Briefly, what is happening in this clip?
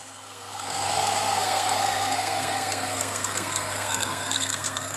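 Metalworking tool noise.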